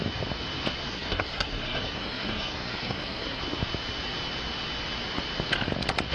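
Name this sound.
background noise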